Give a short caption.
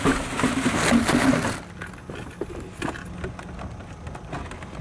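Plastic shopping bags rustling and crinkling as they are handled, with knocks and clatter of handling.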